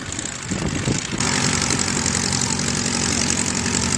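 Light aircraft's piston engine running at idle, getting suddenly much louder about a second in, with a steady hum and a hiss.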